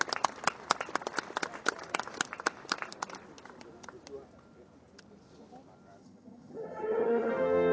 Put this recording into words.
A marching band accompanies the changing of the Royal guard at Amalienborg palace in Copenhagen. Tascam DR-100 with built in uni mics.